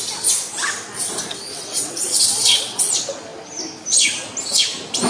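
Short, very high-pitched animal squeaks or chirps, repeated about every half second, each sliding down in pitch.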